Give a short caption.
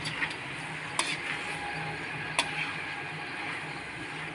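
Spatula stirring and scraping jackfruit curry in a metal kadhai over a steady sizzle, working the bottom so the masala doesn't stick.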